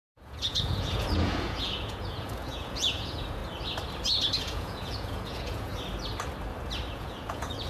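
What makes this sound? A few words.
sparrow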